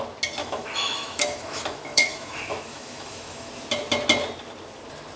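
Metal ladle stirring chicken curry in a stainless steel pot, scraping and clinking against the pot's sides. The clinks come in several bursts: about half a second in, around one and two seconds, and a cluster near four seconds.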